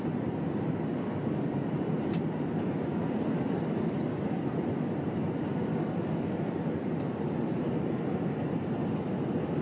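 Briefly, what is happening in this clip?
Steady cabin noise inside an Airbus A320 airliner on approach: the engines and the airflow past the fuselage make an even, unbroken rumble.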